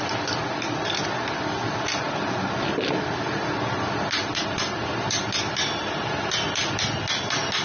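Metal socket tapping the steel backplate down onto the posts of a scooter's clutch shoe assembly: a few scattered taps, then from about halfway a steady run of sharp metal taps, two to three a second. The tapping seats the backplate until the circlip grooves on each post show.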